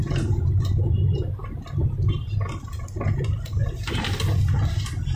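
Low rumble of a car's engine and tyres heard inside the cabin while creeping through traffic, with scattered small clicks. A hiss builds from about two-thirds of the way in and is strongest near the end.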